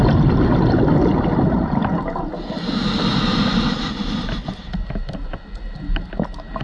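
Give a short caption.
Scuba diver breathing through a regulator underwater.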